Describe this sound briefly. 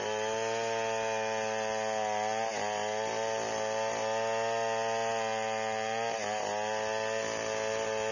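Two-stroke petrol chainsaw with a long bar running at high revs, ripping a wooden plank lengthwise.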